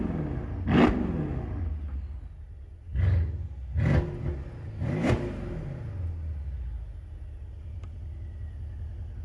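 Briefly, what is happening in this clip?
Mercedes-AMG S63 (W222) 5.5-litre twin-turbo V8 revved in quick repeated blips, each one falling straight back. The exhaust has its Guerrilla bypass valves open and the mid mufflers deleted.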